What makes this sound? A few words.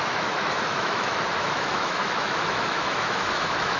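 river rapids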